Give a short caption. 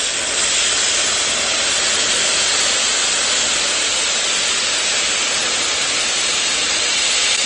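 Hand-held plasma cutter cutting through profiled steel sheet: a loud, steady hiss of the arc and air jet.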